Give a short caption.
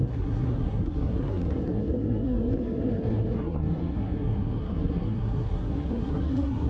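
Dirt bike engine running as the bike is ridden over a rough dirt track, its pitch rising and falling repeatedly as the throttle is opened and eased off.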